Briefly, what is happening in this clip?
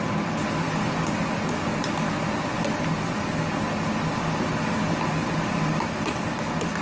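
A steady mechanical hum and hiss with a faint steady tone, under scattered light clinks and taps of a utensil against a stainless steel bowl.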